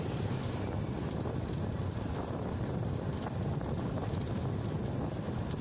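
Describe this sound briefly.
Wind rushing over the microphone of a moving vehicle, a steady low rumbling noise that does not let up.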